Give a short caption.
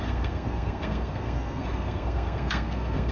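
Heavy truck's diesel engine running steadily at low revs as the prime mover slowly reverses the semi-trailer toward the dolly, with a scatter of sharp metallic clunks and knocks.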